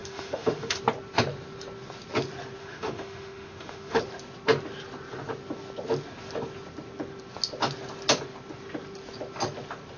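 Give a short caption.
Irregular metallic clicks and ticks as a 10 × 1.5 mm die in a tailstock-mounted die holder is worked by hand onto a steel shaft held in a lathe chuck, starting the thread. A faint steady hum runs underneath.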